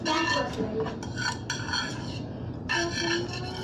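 A utensil scraping and clinking against a frying pan in a run of short strokes, with a longer scrape about two and a half seconds in, as melted butter is spread around the pan.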